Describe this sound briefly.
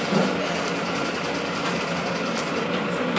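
Livestock lorry's diesel engine idling steadily.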